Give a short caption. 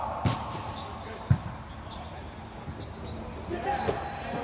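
Volleyball rally.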